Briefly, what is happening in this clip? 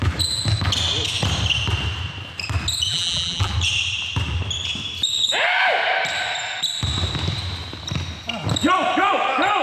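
A basketball bouncing during a half-court street basketball game, with repeated sharp knocks throughout and players shouting.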